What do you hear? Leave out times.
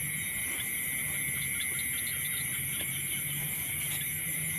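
Night insects chorusing: a steady high-pitched trill, with faint scattered clicks.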